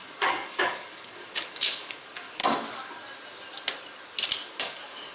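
A series of short, sharp plastic clicks and knocks, irregularly spaced, from a mains plug and a plug-in adapter being handled and pushed into a wall switchboard socket.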